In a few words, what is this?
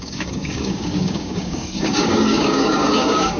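water hose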